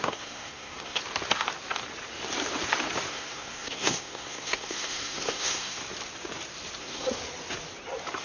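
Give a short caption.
Dry bamboo leaf litter rustling and crunching underfoot and as plants are handled, with scattered snaps and crackles.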